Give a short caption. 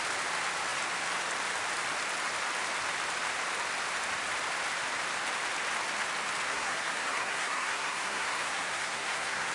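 Concert audience applause, breaking out at once and holding steady.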